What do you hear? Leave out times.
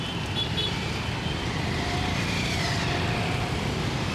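Busy street traffic of motorbikes and cars running by, with vehicle horns honking.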